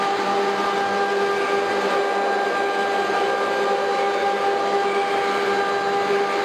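ATC CNC router spindle running and cutting door-panel profiles into a board: a steady whine of several tones over a rushing noise of cutting and dust extraction.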